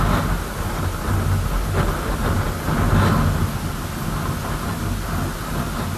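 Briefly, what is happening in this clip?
Wind buffeting the microphone.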